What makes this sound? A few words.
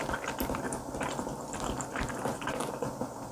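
chewing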